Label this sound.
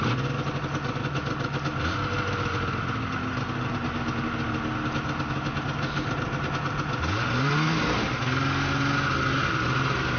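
snowmobile engine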